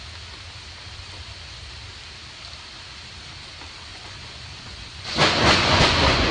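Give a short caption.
Steady heavy rain.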